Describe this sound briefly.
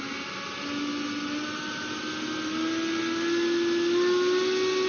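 64 mm electric ducted fan of a HobbyKing Stinger Mk2 RC jet on a static ground run.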